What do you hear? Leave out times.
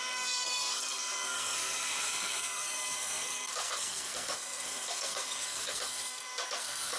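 Bandsaw cutting a curve through a thick softwood board: the steady whine of the running saw under the rasp of the blade in the wood.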